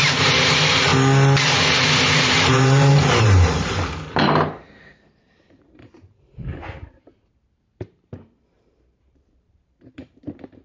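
Renault starter motor running on the bench with a wooden stick pressed against its Bendix pinion: a loud whirring spin that three times drops into a heavier hum as the wood loads the pinion, the Bendix sometimes slipping and sometimes gripping. The motor winds down about three and a half seconds in and stops with a sharp clack, followed by a few light knocks.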